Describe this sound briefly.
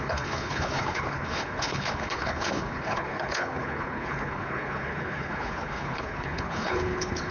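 Irregular small clicks and taps of hands working the oil pan drain plug tight, over a steady low hum.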